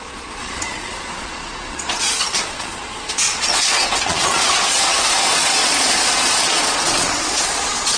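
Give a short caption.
Brand-new Peterbilt 320 natural-gas garbage truck with an Amrep automated side-loader arm.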